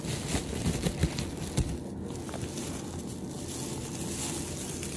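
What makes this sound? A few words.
plastic bag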